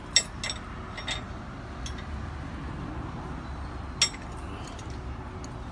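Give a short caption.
Scattered metallic clicks and clinks of a wrench and hand tools working on a truck's rear suspension bolts, coming in short clusters over a low steady rumble.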